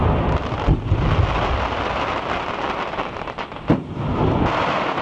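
Aerial fireworks shells bursting: two sharp bangs, about a second in and about four seconds in, with a continuous crackling hiss between them.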